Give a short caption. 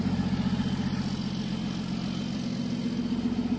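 Doosan DL08 six-cylinder turbodiesel running on its first test run after being rebored.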